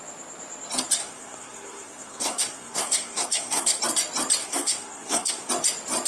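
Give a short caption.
Large tailor's shears cutting through cloth, cutting out a kurti's back panel.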